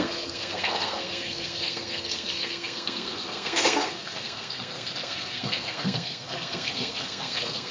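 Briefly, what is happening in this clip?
Water running steadily from a kitchen tap, with a few sharp clinks of dishes now and then.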